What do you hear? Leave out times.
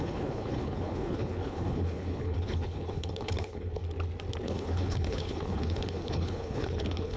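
Mountain bike riding a dirt trail: steady wind rumble on the action camera's microphone, with tyre noise and rattles from the bike and occasional sharper knocks over bumps.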